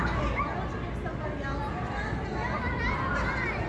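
Children playing in an inflatable bounce house: many high children's voices chattering and calling out over one another in a continuous din.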